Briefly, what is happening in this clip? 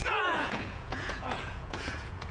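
Punches landing in a fistfight.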